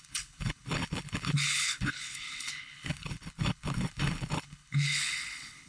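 A man sighing heavily twice, long breathy exhales that start with a low voiced groan, one about one and a half seconds in and a louder one about five seconds in; exasperated sighs of someone left speechless. A short sharp click comes just before the first.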